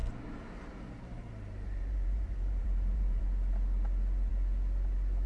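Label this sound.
car engine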